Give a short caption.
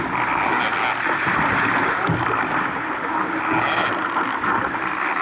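Water rushing and splashing along the hull of an RS Aero single-handed racing dinghy sailing fast in 15–20 knots of wind: a steady hiss broken by frequent small slaps.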